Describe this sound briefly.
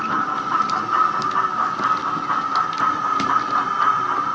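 Sound-fitted OO gauge Bachmann LNER V2 model: a LokSound 5 decoder with Wheeltappers steam sound plays a running steam locomotive's exhaust and hiss through the model's small built-in speaker as it moves slowly along the track. The sound is steady, with a constant high tone throughout.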